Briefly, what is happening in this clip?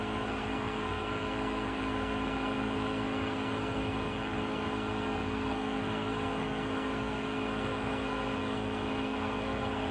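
Steady hum of running machinery in a ship's engine room, many steady tones layered together.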